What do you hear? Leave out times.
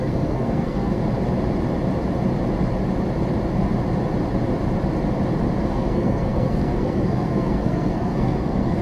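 Steady road and engine noise heard inside a car's cabin while it drives slowly on a freeway, picked up by a dashcam. There are three brief high ticks.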